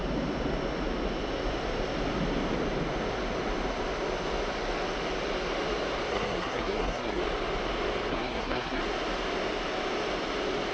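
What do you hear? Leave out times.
Airbus A350-941 jet engines (Rolls-Royce Trent XWB turbofans) running.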